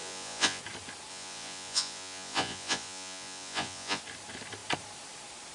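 Scattered sharp clicks, about seven, irregularly spaced, as fingers with long fingernails work thread into a double knot: nails tapping against each other.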